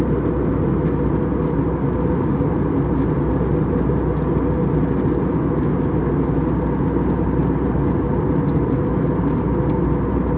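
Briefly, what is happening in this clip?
Steady cabin drone of an Airbus A320-200 in flight, heard from a window seat: continuous engine and airflow noise with a faint held tone running through it.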